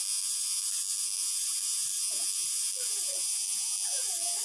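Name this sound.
tattoo machine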